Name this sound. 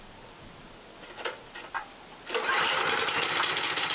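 gas engine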